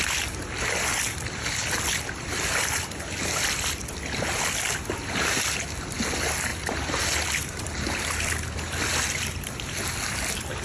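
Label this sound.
footsteps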